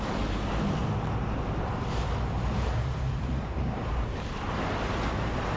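Wind buffeting the microphone over the rush of the sea, with a steady low rumble from the sportfishing boat.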